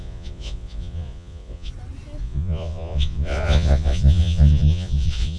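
A bottle of sparkling grape juice being opened and sprayed: a few small clicks at the cap, then a fizzing hiss from about three and a half seconds in. Wind rumbles on the microphone throughout, and a voice calls out briefly in the middle.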